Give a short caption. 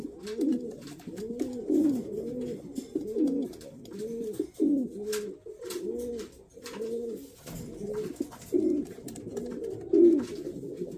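Racing pigeon cooing.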